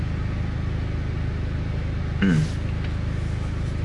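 A steady low hum, with a man's brief wordless vocal sound at the start and another about two seconds in.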